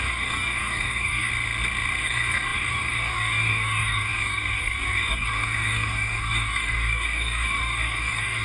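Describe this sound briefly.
Onboard sound of a road vehicle under way.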